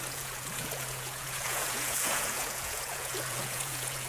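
Sea water splashing and swirling as a landing net is pushed through it and a thornback ray is scooped up beside the boat, with a louder splash about two seconds in. A steady low engine hum runs underneath.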